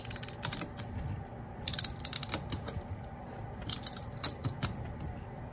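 Ratchet clicking in four short bursts of rapid clicks as the screws of a carburetor float bowl are tightened a little at a time.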